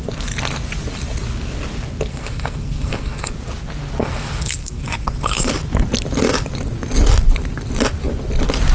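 Close-miked eating sounds: soft mouth noises at first, then a bite about four seconds in followed by crunchy chewing with sharp crackles from crispy fast food.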